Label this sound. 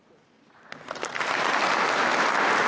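applause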